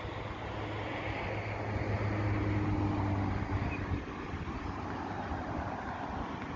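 Vehicle engine and road noise with wind on the microphone, a low engine hum swelling from about one and a half seconds in and easing off near the middle.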